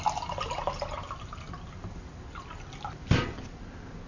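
Liquid pouring from a thermos carafe into a mug, the stream trickling off within the first second or so. A single sharp knock a little over three seconds in is the loudest sound.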